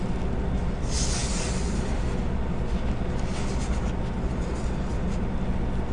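Reformed gym chalk being crushed: a soft, powdery hiss of crumbling chalk about half a second in, then scattered small crunches and crackles, over a steady low hum.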